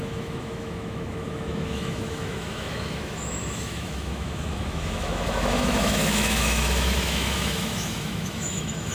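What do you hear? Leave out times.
Steady engine and road rumble heard from inside a car moving through city traffic.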